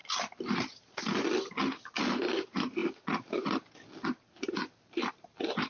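Two people biting into and chewing crunchy pretzel bites: a rapid, irregular run of crisp crunches that thins out toward the end.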